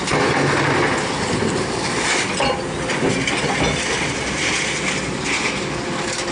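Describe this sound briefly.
Loose scrap sheet metal clattering and scraping as an excavator grapple swings it over a hydraulic scrap baler's chamber and drops it in, with irregular metallic crashes. A steady machine hum runs underneath.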